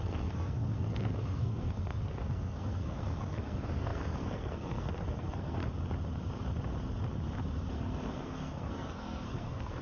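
Bajaj Pulsar NS200's single-cylinder engine running steadily under way, with wind buffeting the microphone.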